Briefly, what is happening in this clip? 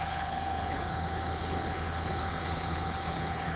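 Electric motor and propeller of a HobbyZone Super Cub LP radio-controlled plane, heard loud from its onboard camera: a steady whine that holds one pitch, over wind rush.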